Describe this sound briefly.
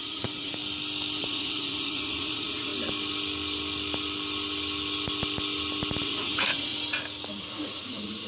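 Metal-halide lamps warming up in their street-light fittings on the choke ballast after starting on mains voltage.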